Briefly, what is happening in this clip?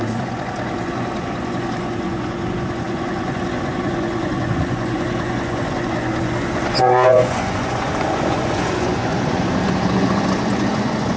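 Scania trucks driving past, their diesel engines running and rising in pitch as they pull away.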